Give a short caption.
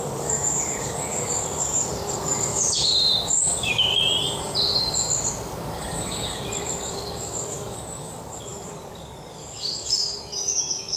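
Birds chirping and calling, many short high chirps throughout, over a low steady hum.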